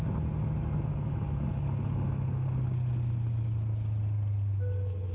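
Motorcycle engine running under way, heard from on the bike, its pitch sinking slowly as the revs drop. The sound falls away briefly just before the end.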